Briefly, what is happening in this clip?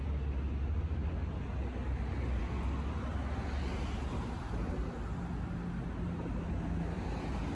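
Road traffic at an intersection: vehicle engines running with a steady deep rumble as cars and buses pull away from the light.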